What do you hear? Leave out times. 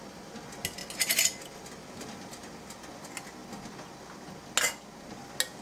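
Glass canning jars and metal kitchen utensils clinking and knocking as jars are handled and filled.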